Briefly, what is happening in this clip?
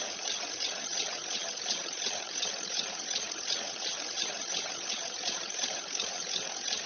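Bicycle freewheel ratchet ticking rapidly and evenly as a wheel spins.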